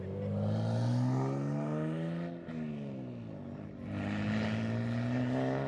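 BMW M2's twin-turbo straight-six accelerating hard as the car pulls away: the engine note climbs through one gear, drops at a shift about two and a half seconds in, then climbs again through the next gear until the sound cuts off abruptly near the end.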